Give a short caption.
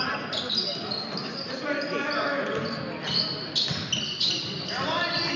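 A basketball dribbling and bouncing on a hardwood gym floor during play, with indistinct voices of players and spectators calling out throughout, echoing in a large gymnasium.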